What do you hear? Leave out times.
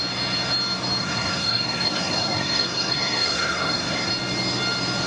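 AV-8B Harrier's Rolls-Royce Pegasus vectored-thrust turbofan running at hover power as the jet settles vertically onto the deck: a steady, even jet noise with several constant high-pitched whine tones.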